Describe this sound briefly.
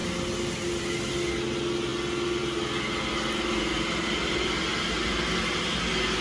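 Ragamuffin cat purring steadily, close up, while it kneads.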